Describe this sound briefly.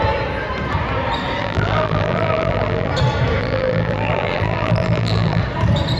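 Basketball bouncing on a hardwood gym floor during play, with shouting and chatter from players and spectators, all echoing in the large gym.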